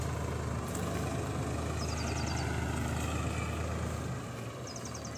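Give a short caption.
Tractor-mounted Satnam mini combine harvester working, cutting mustard: a steady diesel drone with a low hum from the tractor engine and the harvester's running gear.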